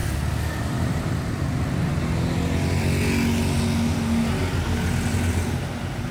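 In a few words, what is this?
road traffic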